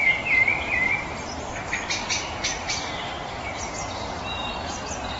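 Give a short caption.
Small birds chirping in short wavering calls over a faint steady outdoor background, with scattered soft crackles of dry leaf litter.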